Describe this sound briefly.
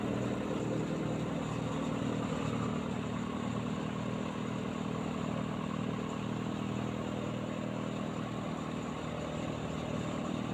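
Swaraj tractor's diesel engine running steadily under load, driving a kutti machine that chops straw and blows it out of its chute. A continuous, even drone with a regular low pulse.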